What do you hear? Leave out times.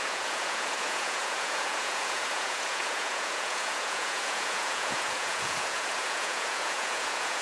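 River water rushing over shallow gravel riffles.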